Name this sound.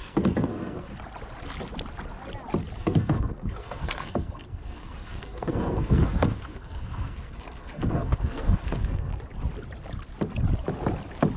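kayak paddle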